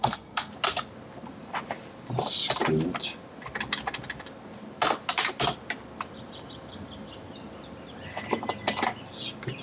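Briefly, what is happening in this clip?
Typing on a computer keyboard: irregular keystrokes in short runs, with pauses between them.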